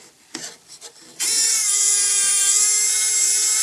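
Small handheld power drill with a screwdriver bit running as it drives a servo mounting screw into the plywood servo mount, cutting threads in the wood. A steady high whine starts about one and a half seconds in, its pitch sagging slightly as it gets going.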